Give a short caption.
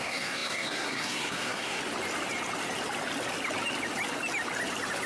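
Waterfall rushing steadily, with many wild birds chirping and trilling over it in short, repeated calls.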